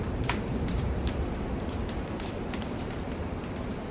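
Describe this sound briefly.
Large factory fire burning: a steady low rumble with irregular sharp crackles and pops, a few of them louder.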